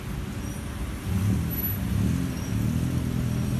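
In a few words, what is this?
vehicle engine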